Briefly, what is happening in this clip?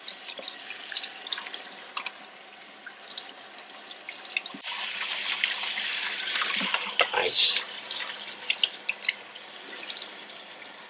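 Kitchen faucet running hot water through its spray aerator over a strip of film held in gloved hands, with splashing and dripping into the sink; the film is getting its final rinse to clear off the black remjet backing.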